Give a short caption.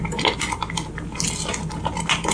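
Thick custard being stirred and scraped in a saucepan.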